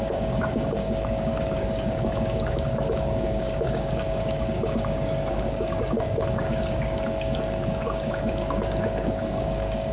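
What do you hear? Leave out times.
Aquarium filter running: water trickling and splashing steadily, with a constant hum and frequent small, irregular pops.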